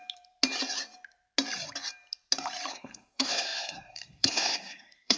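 A metal spoon stirring hot, runny agar medium in an aluminium pot, scraping and clinking against the pot about once a second.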